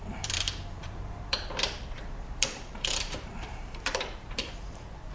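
Socket ratchet clicking in short repeated bursts as it loosens the bolts on the reinforcing bars of a Toyota Prius hybrid battery pack, over a low steady hum.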